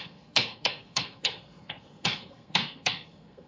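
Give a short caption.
Chalk writing on a blackboard: a quick, irregular run of short, sharp taps and clicks as the chalk strikes the board with each stroke.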